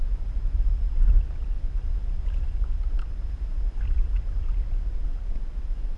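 Steady low rumble of wind and sea water around a plastic kayak, with a few faint light taps now and then.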